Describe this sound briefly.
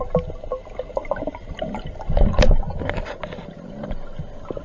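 Underwater sound picked up through a camera's waterproof housing: a muffled rumble of moving water with a faint steady hum. Irregular sharp clicks and knocks, several of them loud, come in scattered clusters.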